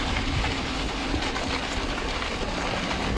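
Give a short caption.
Mountain bike rolling fast over a rough, rocky gravel trail: tyres crunching on loose stones and the bike rattling, over a steady low rumble.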